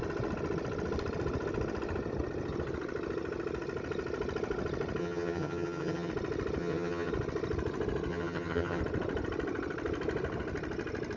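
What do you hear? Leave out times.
Kubota walking tractor's single-cylinder diesel engine running steadily.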